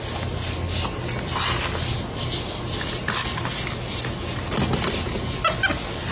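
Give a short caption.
Scattered light clicks, taps and scrapes of a utensil stirring patching compound in a plastic bowl, with gloved hands smoothing the compound onto a concrete goose statue, over a low steady hum.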